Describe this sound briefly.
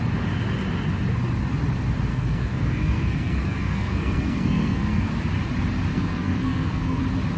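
Road traffic noise: a steady low rumble of passing cars.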